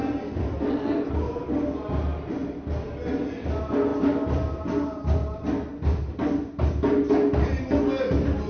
VHS, Hamm, Germany - Welcome with drums...
Yemi Ojo welcomes the guests with drums...
These recordings were made during the "Empowerment Day" of Yes-Afrika e.V. in Hamm, Germany.